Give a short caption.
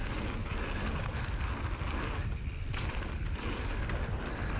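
Wind rushing over the microphone and a mountain bike's tyres rolling fast on a dirt trail: a steady low rumble and hiss, with scattered sharp knocks and rattles from the bike over bumps.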